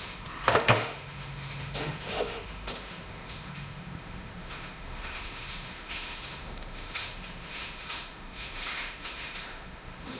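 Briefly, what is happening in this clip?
Metal tongs clinking against a wok as cooked crabs are lifted out.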